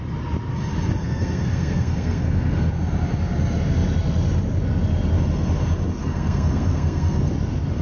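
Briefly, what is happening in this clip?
A CSX freight train passing.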